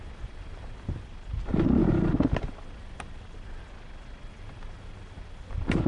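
Dirt bike engine running low on a trail, with two short bursts of throttle, about one and a half seconds in and again near the end.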